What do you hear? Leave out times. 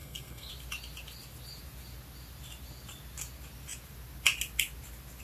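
A ball-tipped tool scraping and crumbling pressed eyeshadow powder in its plastic compact. It makes faint, irregular scratches and light clicks.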